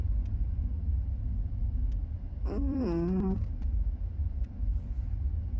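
A sleeping Chihuahua dreaming lets out one short whining moan a little under three seconds in, its pitch bending and sliding downward. A steady low rumble runs underneath.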